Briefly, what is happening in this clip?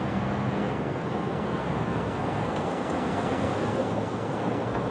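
Steady city street traffic: cars and a truck running and passing through an intersection, with engine hum underneath.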